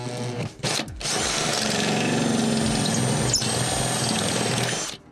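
Cordless drill with a step bit cutting through the sheet-steel wall of a pickup truck bed, enlarging a pilot hole: a couple of short pulses, then a steady run of about four seconds that stops abruptly near the end.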